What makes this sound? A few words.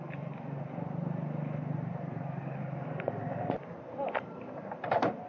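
vehicle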